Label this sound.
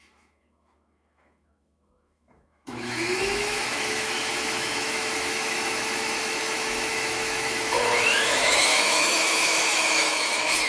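miter saw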